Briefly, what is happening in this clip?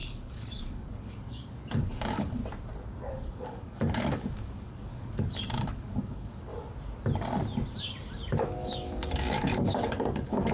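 Scattered knocks, clicks and scrapes of hand work on the car's rear body panel.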